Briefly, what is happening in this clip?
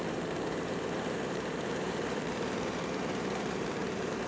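Single-cylinder 38cc petrol engines of a giant RC Avro Lancaster model being hand-started.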